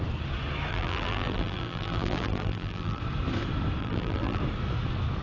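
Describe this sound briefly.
Dirt bike engine running under varying throttle on a rough trail, its revs rising and falling as the rider slows and speeds up.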